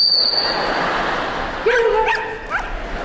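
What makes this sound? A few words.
dog whistle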